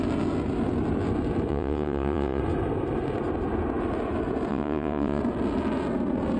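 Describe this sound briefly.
Jet noise of a Belgian Air Force F-16 and its Pratt & Whitney F100 turbofan during a display pass and pull-up into a vertical climb.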